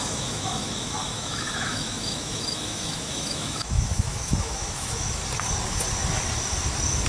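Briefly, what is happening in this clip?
A steady, high-pitched background chorus of singing insects, pulsing rapidly.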